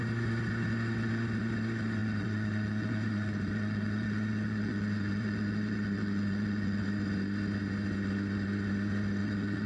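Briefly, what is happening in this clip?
Turbocharged Honda four-cylinder engine of a Super Formula single-seater, heard from on board, running at steady held revs.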